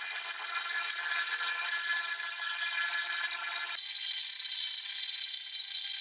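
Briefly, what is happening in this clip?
Bandsaw running and ripping a long strip of wood, a steady whine with many held tones over the cutting noise.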